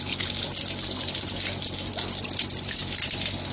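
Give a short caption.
A stream of water pouring onto a water-filled balloon held in cupped hands, splashing off its rubber surface and dripping and spattering down, with a steady low hum underneath.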